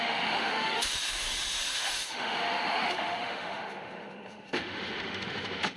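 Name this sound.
milling machine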